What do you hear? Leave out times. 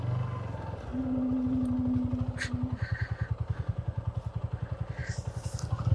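Motorcycle engine idling with an even, rapid putter.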